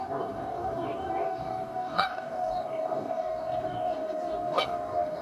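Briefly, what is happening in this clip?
Canada goose family on the water.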